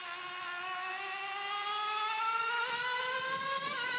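Small nitro engine of a 1/8-scale Serpent F180 RC on-road car running at full throttle. Its high-pitched whine rises steadily in pitch and grows louder as the car accelerates toward the listener, with a slight dip in pitch about four seconds in. The engine is set a bit rich.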